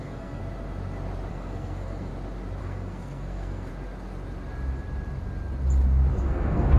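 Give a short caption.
Dark, ominous film-score drone.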